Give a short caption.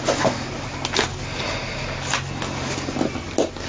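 A cardboard retail box being handled and unpacked: irregular scrapes, rubs and clicks of card as the outer sleeve slides off and the box is opened.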